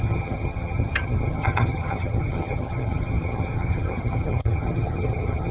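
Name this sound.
cricket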